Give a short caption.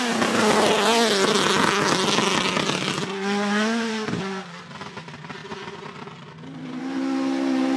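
Ford Escort Mk2 rally car's 2.5-litre Millington engine revving hard. Its pitch climbs and drops again and again with the gear changes and lifts of a stage run, and the sound rises and falls as the car comes and goes.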